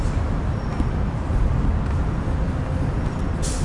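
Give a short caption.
City bus running close by.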